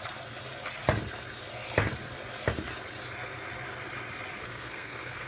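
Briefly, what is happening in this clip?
Water from the disconnected output line of a reverse-osmosis unit's carbon block stage splashing steadily into a plastic tub, flushing carbon dust out of new carbon filters before they go into service.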